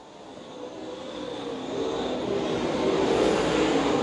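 A pack of dirt-track race car engines running hard, growing louder over the first three seconds as the field comes closer, then holding steady.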